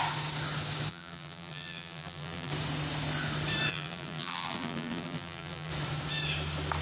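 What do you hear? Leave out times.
A steady, high-pitched chorus of crickets and other insects in late-summer woodland.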